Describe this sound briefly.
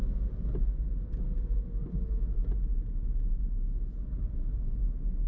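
In-cabin sound of a Skoda Fabia II's 1.6 TDI common-rail four-cylinder diesel driving through town, with steady low road and tyre rumble.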